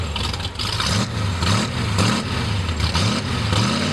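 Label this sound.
car engine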